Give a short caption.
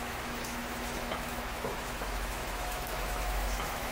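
Fish frying in hot oil: a steady sizzle with faint scattered crackles.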